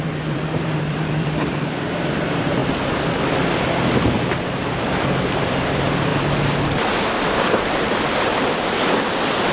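Steady hum of a boat's outboard motor over wind and breaking waves. The hum stops suddenly about six and a half seconds in, leaving the rush of surf and wind.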